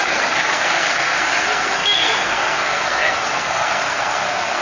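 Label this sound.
outdoor ambience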